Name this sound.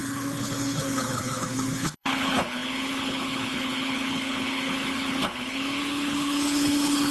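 blender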